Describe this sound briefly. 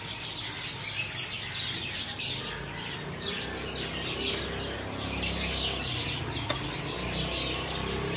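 Many small birds chirping in quick, irregular short calls.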